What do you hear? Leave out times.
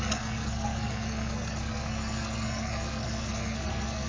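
Diesel dump truck engine running steadily while its hydraulic hoist tips the loaded bed to dump dirt. The engine drops back a few times and picks up again.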